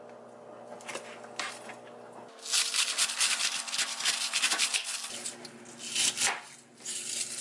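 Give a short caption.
Kitchen knife cutting through a head of cabbage on a wooden cutting board.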